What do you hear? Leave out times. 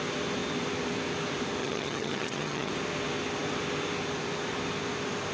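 Steady industrial machinery drone of a blast furnace cast house while iron is being cast.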